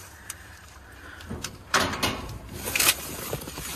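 Cardboard boxes and loose trash rustling and scraping as a box is shifted and pulled up out of a steel dumpster, with a few sharper knocks about two and three seconds in. A low steady rumble runs underneath.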